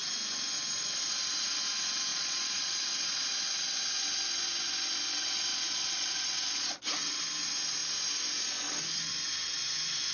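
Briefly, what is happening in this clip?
Electric drill running steadily with a masonry bit, in plain rotary mode without hammer action, boring into ceramic wall tile.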